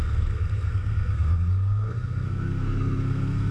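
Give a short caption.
Car engine and exhaust heard from a camera mounted on the car's body, running at steady low revs as the car rolls along.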